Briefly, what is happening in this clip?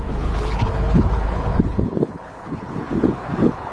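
2007 Volkswagen Beetle Convertible's power-operated soft top running through its cycle.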